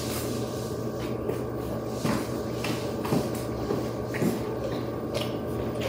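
Steady low hum of a spinning ceiling fan, with a few faint taps and rustles.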